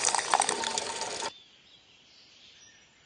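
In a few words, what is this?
pouring liquid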